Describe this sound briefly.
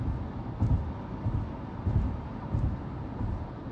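Steady road and engine noise heard inside a car cruising at highway speed.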